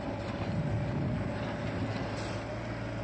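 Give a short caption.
Xiniu wheeled excavator's diesel engine running steadily under hydraulic load as the boom and bucket dig and swing, its pitch rising and falling with the work.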